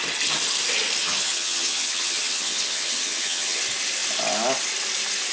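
Tap water running steadily from a bathroom faucet into a ceramic sink, with a faint brief vocal sound near the end.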